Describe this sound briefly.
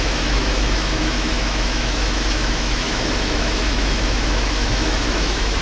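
Steady background hiss with a faint low hum underneath and a few faint ticks; no distinct sound stands out.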